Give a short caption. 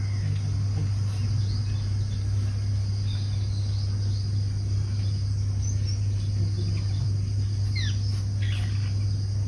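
Rose-ringed parakeets calling.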